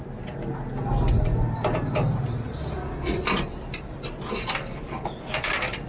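Hands handling cables and plugging a connector into an ARGB fan controller hub inside a PC case: rustling and a dull low rumble a second or two in, one sharp click about halfway, and a quick run of clicks near the end.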